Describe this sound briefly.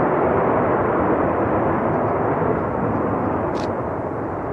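Fighter jet engine at full afterburner on takeoff.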